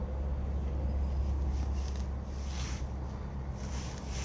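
A steady low rumble, with soft rustling and scraping about two seconds in and again near the end as plastic seawater pump parts are handled and fitted together.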